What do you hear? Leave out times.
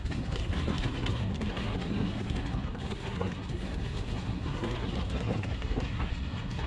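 Mountain bike rolling fast down a dirt singletrack: steady rushing wind and tyre noise on the camera's microphone.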